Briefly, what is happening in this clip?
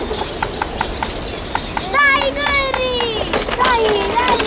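Farmyard ambience fading in from silence: hens clucking in short bursts and birds calling.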